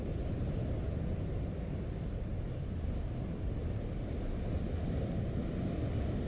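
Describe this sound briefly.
Wind buffeting the microphone in a steady low rumble, over the wash of ocean surf breaking against the cliffs.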